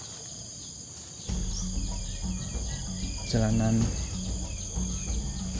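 Steady high-pitched chorus of insects. From about one and a half seconds in, a louder low rumble of walking and handling noise on the microphone runs under it.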